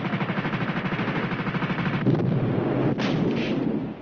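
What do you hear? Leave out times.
Battle sounds of a city under siege: dense, continuous gunfire and machine-gun fire mixed with explosions.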